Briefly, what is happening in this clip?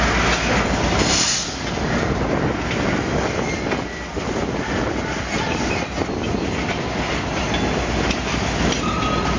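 Freight cars rolling past at close range, their wheels clicking and rumbling over the rail joints.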